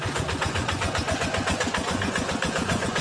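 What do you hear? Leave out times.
Single-cylinder diesel engine of a Quick two-wheel hand tractor chugging steadily with a rapid, even beat as it pulls a loaded cart.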